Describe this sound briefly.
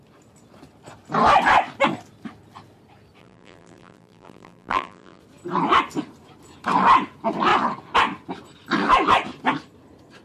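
Dog barking during rough play.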